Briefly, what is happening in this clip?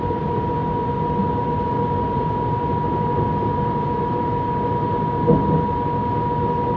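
Steady running noise inside a moving electric S-Bahn train.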